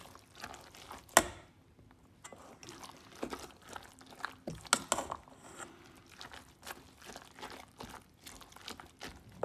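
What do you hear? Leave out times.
Raw egg and chopped boiled eggplant, tomato and onion being mixed in a stainless steel bowl: a continuous run of short, irregular wet squishing and sloshing sounds.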